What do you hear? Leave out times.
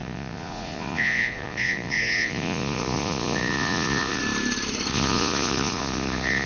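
Small two-stroke engines of Jawa 50 type 555 mopeds racing past.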